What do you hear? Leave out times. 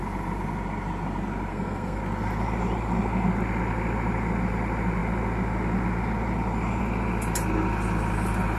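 JCB backhoe loader's diesel engine running steadily as the hydraulics work the backhoe arm.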